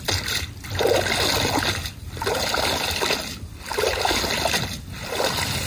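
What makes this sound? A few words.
water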